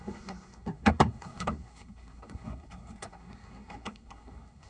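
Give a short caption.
Scattered clicks and knocks of a door lock cylinder and hands working inside a pickup truck's door as the cylinder is fitted into its hole.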